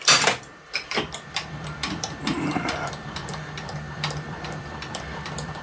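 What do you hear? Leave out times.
Sharp metallic taps on a steel angle bracket on a milling machine column, tapping it into line.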